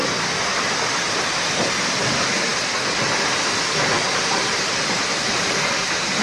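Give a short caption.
Steam hissing steadily from a standing PKP Ty2 class 2-10-0 steam locomotive.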